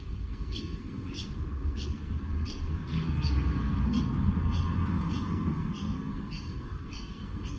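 A small bird chirping over and over, short downward-sliding chirps at about two a second, over a low rumble that swells in the middle.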